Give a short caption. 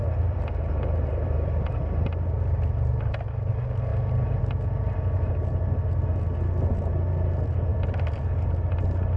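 Side-by-side UTV engine running steadily while driving a rough dirt trail, with clatter and rattles from the ride over the ground.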